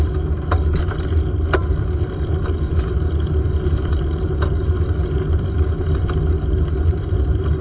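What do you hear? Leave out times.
Steady low rumble of a bicycle rolling along a paved path, heard through a handlebar-mounted camera, with scattered clicks and rattles from the bike and mount over bumps.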